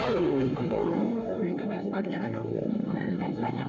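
Voices talking, the speech not made out, over a steady low vehicle engine hum in the street, with a loud burst of sound right at the start.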